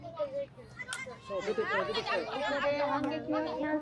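Children's voices shouting and calling out across a football pitch, several at once, some calls held for a second or so. A single sharp knock comes about a second in.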